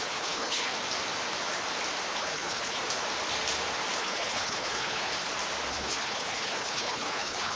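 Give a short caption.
Heavy rain pouring on a corrugated metal roof, an even dense hiss with scattered drop ticks.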